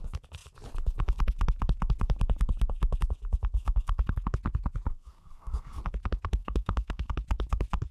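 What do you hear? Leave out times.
Toilet brush bristles scratched rapidly against the blanket right next to the microphone, a dense run of scratching strokes.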